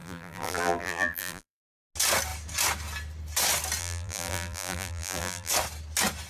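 Steel shovel digging and scraping in gravel and crushed stone, a series of sharp crunching strikes about two a second, with a brief dropout about one and a half seconds in and a low steady hum underneath.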